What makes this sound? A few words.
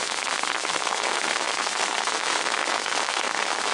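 rain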